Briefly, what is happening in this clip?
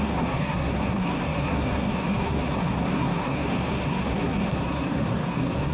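Gas burner under a large cooking pot, running with a steady roar.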